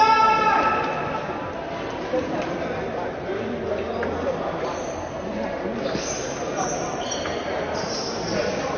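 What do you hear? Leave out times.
Table tennis ball clicking on bats and table and bouncing, echoing in a large hall, under the chatter and shouts of players and spectators.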